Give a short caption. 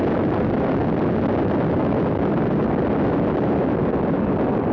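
Yamaha R1 inline-four sport bike at full track speed, with steady wind rush on the microphone and the engine note underneath, rising in pitch a couple of times as it pulls through the revs.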